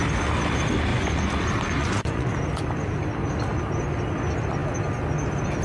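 Steady outdoor background noise, a low rumble with a hiss above it and a few faint clicks. The sound changes at a cut about one and a half seconds in, where the upper hiss drops away.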